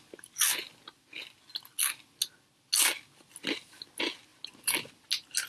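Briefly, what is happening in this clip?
Crunchy veggie straws being bitten and chewed close to the microphone: a run of sharp, irregular crunches with short pauses between bites.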